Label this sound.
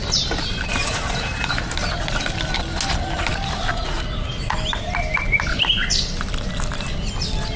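birds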